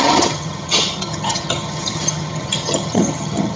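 Dishes clattering at a dinner table: one sharp clatter just after the start, then a few small clinks and knocks.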